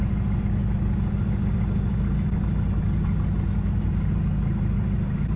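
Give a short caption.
An engine idling steadily.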